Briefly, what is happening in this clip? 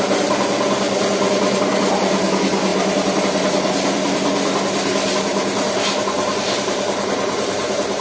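Small tank-mounted piston air compressor running steadily, a constant hum with a hiss of air above it, supplying a paint spray gun.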